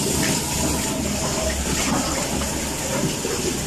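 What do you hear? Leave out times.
Water running steadily from a shower hose and tap in a tiled bathroom.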